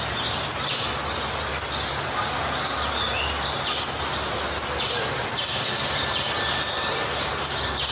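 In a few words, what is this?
ambient noise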